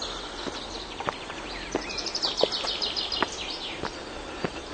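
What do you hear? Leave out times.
Songbirds singing faintly.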